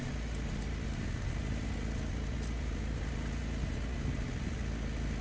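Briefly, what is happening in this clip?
Pressure washer running: a steady engine hum under the hiss of a high-pressure water jet spraying mossy brick steps.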